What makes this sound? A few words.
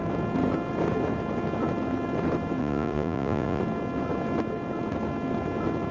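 drone motor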